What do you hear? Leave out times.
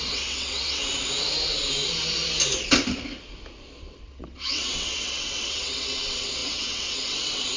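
Syma X5C toy quadcopter's four small motors and propellers running with a steady high whine.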